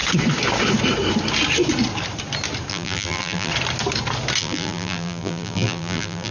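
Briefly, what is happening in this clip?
Scattered light wooden clicks and knocks, irregular throughout, from a small wooden hand palanquin held and jostled between two bearers.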